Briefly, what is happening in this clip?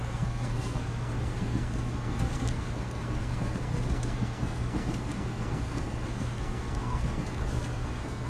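Inside an Amtrak passenger coach running at speed: steady rumble of wheels on rail under a constant low hum. Louder.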